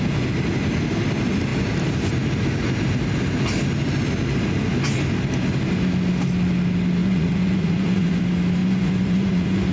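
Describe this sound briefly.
Cabin noise inside a Boeing 737-800 on approach: a steady roar of airflow and its CFM56 engines.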